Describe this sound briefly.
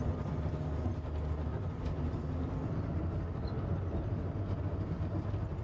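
Engine and road noise of a four-wheel-drive shuttle bus driving on a gravel track, heard from inside the bus.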